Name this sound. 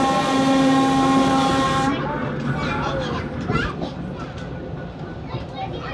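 trolley whistle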